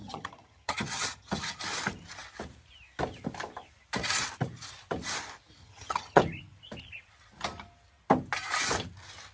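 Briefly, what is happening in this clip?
Shovel and hoe digging into a heap of loose earth and tipping it into a metal wheelbarrow.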